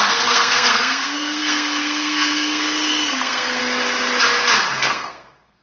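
Countertop blender running on speed 2, chopping raw carrot pieces with no liquid. The motor pitch rises about a second in and drops back after three seconds as the carrots jam at the bottom of the jar, with a couple of knocks near the end, and the motor cuts off about five seconds in.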